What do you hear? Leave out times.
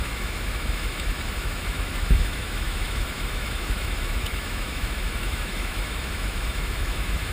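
Wind buffeting the microphone in low gusts over a faint steady rushing hiss.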